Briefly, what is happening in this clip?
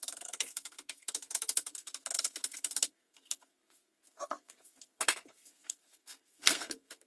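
Scraping and rustling of wood glue being spread across plywood boards with a card. Between the spreading come clicks and knocks of the boards and the glue bottle being handled and set down, in several bursts separated by silent gaps.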